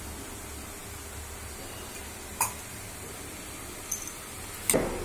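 Steady low hum of room tone, broken by a few short clicks and a louder knock near the end.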